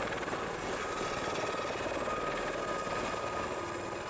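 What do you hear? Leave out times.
A pair of Aérospatiale Gazelle helicopters flying overhead. A steady, high-pitched whine from their turboshaft engines and shrouded fenestron tail rotors sits over the rushing noise of the rotors.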